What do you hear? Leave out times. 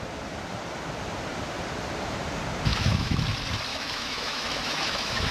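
Steady rushing of a stream flowing under a bridge, mixed with wind gusting on the microphone.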